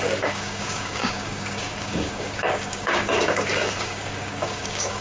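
Wooden spatula stirring thick mashed potato bhaji in an aluminium pressure cooker: a few soft scrapes and knocks against the pot, the loudest cluster about three seconds in, over a faint steady hum.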